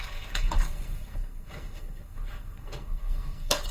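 Water poured from a plastic bottle into a paper cup, with a sharp knock near the end.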